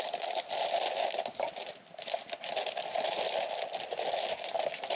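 Small campfire of kindling and a firelighter crackling as it catches, with irregular sharp pops over a steady hiss.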